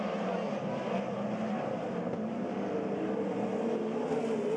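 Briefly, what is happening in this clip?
Several V8 sprint cars running around a dirt oval, their engine note swelling and falling in pitch as they pass.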